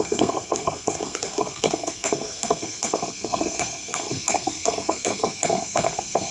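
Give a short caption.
Sparse rustles and taps of a paper sachet of baking powder being handled.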